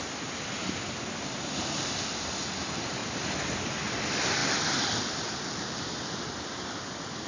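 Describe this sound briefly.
Storm-driven sea surf breaking and washing over a concrete and rock shore ledge, a steady rushing wash that swells louder a few times as bigger waves come in.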